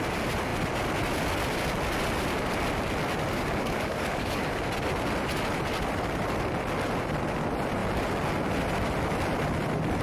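Wind rushing over the microphone, with engine and road noise, while riding at motorway speed. The noise holds steady, and a low engine hum comes through more clearly near the end.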